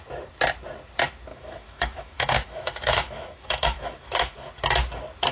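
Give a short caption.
Scissors snipping along the edge of a cardboard book cover, trimming off overhanging cover material.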